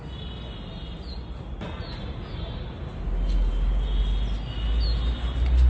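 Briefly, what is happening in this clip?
Small birds chirping: short high chirps and thin whistled notes repeating throughout.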